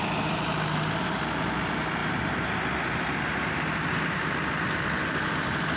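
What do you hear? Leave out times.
Farm tractor diesel engines idling steadily, with no revving.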